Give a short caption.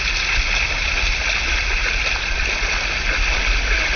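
Shallow river water running and gurgling over riffles around a kayak, with dogs splashing as they swim and wade alongside. A steady low rumble sits underneath.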